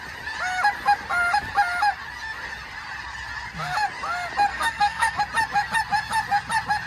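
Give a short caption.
Snow geese calling.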